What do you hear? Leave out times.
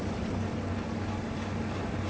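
Sailboat's auxiliary engine running at a steady speed, a constant low drone.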